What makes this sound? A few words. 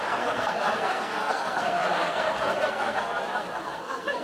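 audience laughter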